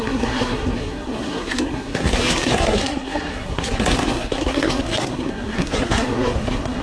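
Mountain bike riding fast down a dirt trail: a steady rush of wind and tyre noise with frequent rattles and knocks from the bike over the bumps, rougher from about two seconds in.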